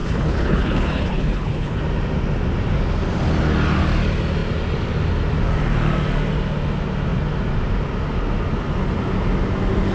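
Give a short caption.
Busy city road traffic heard from a moving motorcycle: a steady low rumble, with several vehicles passing, each swelling up and fading away.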